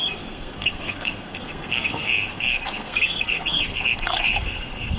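Rapid, repeated short high chirping calls, many per second, with scattered sharp clicks and a brief louder noise a little past four seconds.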